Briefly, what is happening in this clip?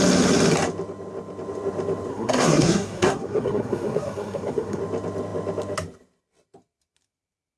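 Bench drill press running a 9 mm twist bit into a soft, non-hardened steel ball bearing held in lubricated pliers: a steady motor hum with a harsh metal-cutting grind.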